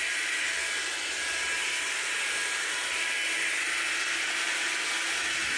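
Hoover Linx cordless stick vacuum running steadily as it is pushed over a hard floor: an even whirring hiss with a faint steady whine.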